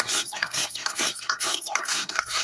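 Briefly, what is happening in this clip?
A red carrot being grated on a stainless-steel box grater.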